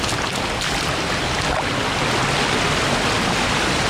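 Waterfall water rushing: a steady, dense hiss with occasional small splashes.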